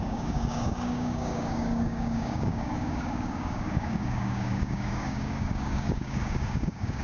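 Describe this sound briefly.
Car engines running at low revs, their low hum shifting in pitch a couple of times.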